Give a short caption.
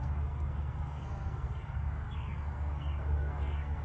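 Low steady outdoor rumble.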